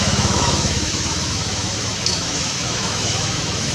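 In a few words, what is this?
ambient noise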